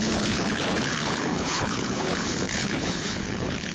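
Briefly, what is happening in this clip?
A pack of motocross bikes racing by, many engines running loud together.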